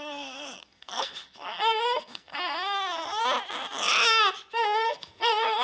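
A woman's scream in childbirth sliding down in pitch and dying away, then a newborn baby crying in several wavering wails. The crying cuts off suddenly near the end.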